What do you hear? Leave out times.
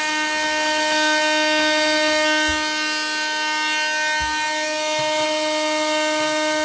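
Heyner Cyclonic Power PRO 12 V, 138 W car vacuum cleaner running off a computer ATX power supply, its motor giving a steady, high-pitched whine.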